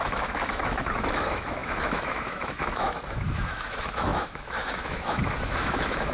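Mountain bike ridden fast down a rough dirt trail: tyre noise on dirt, with irregular knocks, thumps and rattles as it hits bumps.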